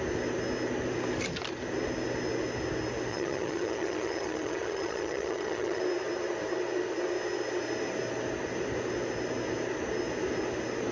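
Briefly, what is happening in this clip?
Upright bagless vacuum cleaner running steadily while being pushed over carpet: an even motor rush with a constant high whine.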